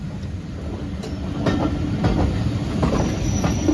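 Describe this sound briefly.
Railway carriages rolling past close alongside.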